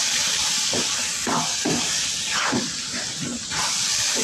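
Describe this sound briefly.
A spatula stirring and scraping a thick mixture of pineapple, grated coconut, sugar and roasted semolina in a nonstick kadai, with irregular scrapes and light knocks over a steady hiss. The mixture is being cooked down until the liquid is absorbed and it can be rolled by hand.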